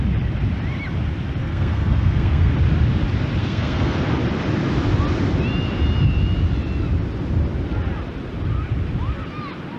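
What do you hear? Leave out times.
Sea waves breaking and washing on the shore.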